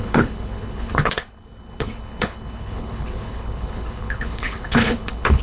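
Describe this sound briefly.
Water splashing and dripping in a plastic tub as a mesh pump strainer and its plastic cup are rinsed by hand, with a few sharp clicks of plastic parts. A steady low hum runs underneath.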